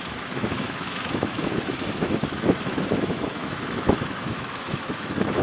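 Wind buffeting the microphone in irregular gusts over the steady rushing wash of breaking sea surf.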